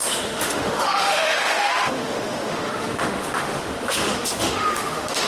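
Table tennis rally: the celluloid-type ball being struck by rubber-covered bats and bouncing on the table, a string of sharp clicks at irregular intervals, with a brief burst of voices from the hall about a second in.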